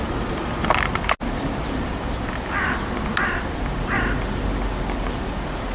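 A few short, spaced-out bird calls over faint outdoor background, with a single sharp click about halfway through.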